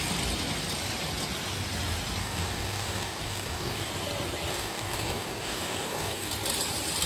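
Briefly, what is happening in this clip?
Märklin HO model trains running on vintage metal M-track: a steady clatter of small wheels over the rails and rail joints, with a running hiss.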